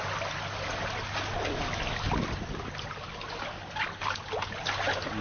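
Water trickling and splashing, with scattered light knocks and one dull thump about two seconds in.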